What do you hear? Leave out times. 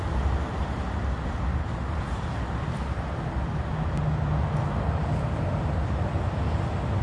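Steady low rumble of road traffic, with an even background hiss.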